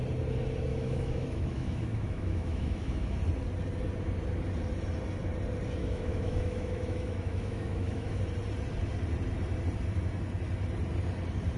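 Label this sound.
engine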